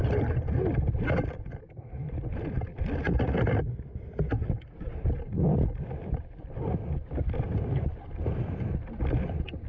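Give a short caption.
Seawater surging and sloshing around a camera held just at and below the surface, heard as a heavy low rumble of moving water. Frequent sharp clicks and knocks run through it.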